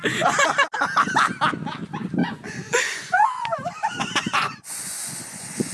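Excited laughing and yelping voices in quick bursts for about five seconds, then a sudden cut to a steady hiss.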